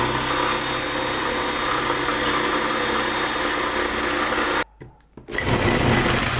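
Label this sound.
scrubbing, drill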